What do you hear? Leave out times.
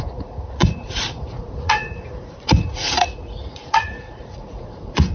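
A metal spade driven repeatedly into hard, compacted soil: about seven sharp strikes at an uneven pace, several with a short metallic ring, between softer scrapes of dirt.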